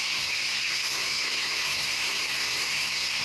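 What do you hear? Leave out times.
Chicken pieces shallow-frying in oil in a wok: a steady sizzle with scattered short, sharp pops and clicks.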